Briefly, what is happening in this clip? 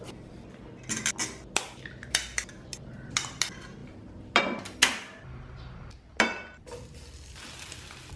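Kitchen utensil clatter: a knife, bowl and plates knocking and clinking in irregular strokes while food is prepared.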